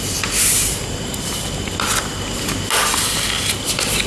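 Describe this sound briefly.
A sheet of paper being folded and creased by hand into a paper airplane: short rustles with several sharp crinkling snaps as the folds are pressed.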